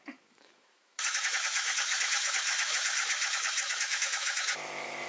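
Bean-to-cup coffee machine frothing milk from its milk carafe into a cup: a loud, fast-rattling hiss starts about a second in and changes near the end to a steadier mechanical hum.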